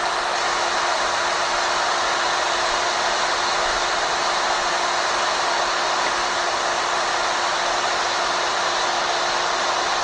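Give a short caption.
Electric heat gun with a plastic-welding tip blowing steadily: an even hiss of hot air over a constant motor hum, as it melts HDPE welding rod into the seam.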